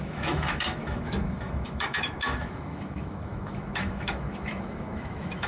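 Scattered light metal clicks and taps as a thin metal blower holder is handled and fitted onto a trailer rack, with three quick clicks about one and a half seconds in.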